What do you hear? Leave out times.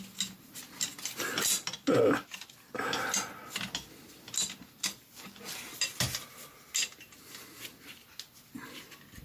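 Small metal clicks and clacks of an M1 carbine's bolt and receiver being handled by gloved hands while the bolt is worked for removal and resists coming out.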